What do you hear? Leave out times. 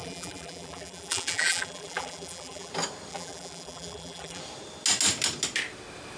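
Washed dishes and utensils clinking lightly as they are set onto a stainless-steel wire drying rack: a few separate groups of short clicks and clatters.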